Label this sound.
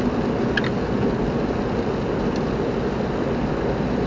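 car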